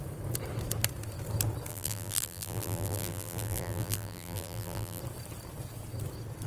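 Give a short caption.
Wood campfire crackling.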